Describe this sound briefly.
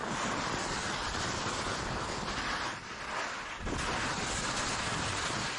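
Skis hissing and scraping through chopped-up snow, the rush easing briefly between turns, with wind buffeting the camera microphone.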